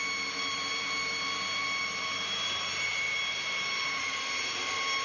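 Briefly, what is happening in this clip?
Omaksan Holemaster 100 SL NC drilling machine running, its motors giving a steady, high, many-toned whine.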